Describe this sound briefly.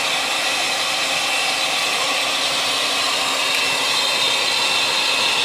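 Homemade model turbojet running steadily: an electric air blower serving as the compressor forces air through a gas-fed pipe combustion chamber, giving a steady whine over the continuous rush of the flame from the nozzle.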